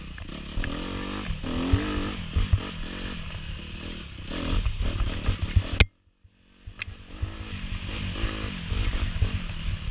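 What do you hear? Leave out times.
Dirt bike engine revving up and down as the bike is ridden over rough trail, with rattling and knocking from the bike over the ground.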